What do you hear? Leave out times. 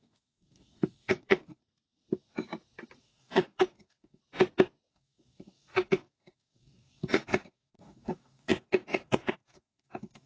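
A tool striking a wooden pole in quick bursts of two to five sharp knocks, with short pauses between bursts, as the pole is cut into for a house-frame column.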